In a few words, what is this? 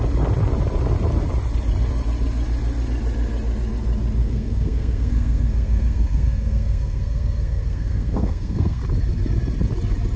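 truck engine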